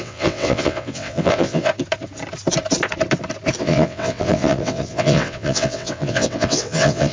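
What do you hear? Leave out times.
Hands working on a headlight assembly.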